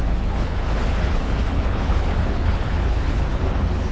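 Motorboat under way: a steady low engine rumble mixed with rushing water and wind on the microphone.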